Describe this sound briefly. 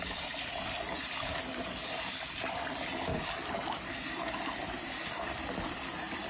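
Kitchen tap water pouring into a bowl of raw meat chunks as they are rinsed and rubbed by hand, with splashing and small knocks.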